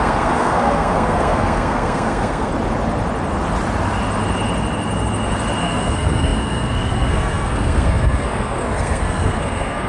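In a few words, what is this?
inline skates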